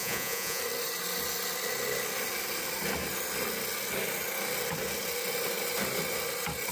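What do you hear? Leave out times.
Vertical key-cutting machine running steadily, its motor and cutter milling a blank key as it copies the clamped original.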